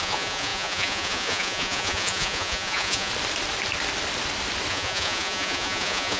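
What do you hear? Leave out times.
Steady rain falling, a continuous hiss dotted with many small drop ticks.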